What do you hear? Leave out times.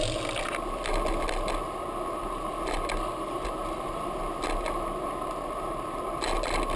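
Bicycle rolling over rough, cracked, wet pavement, heard through a bike-mounted camera: a steady tyre hum with frequent sharp rattles and knocks as the bike jolts over bumps and debris.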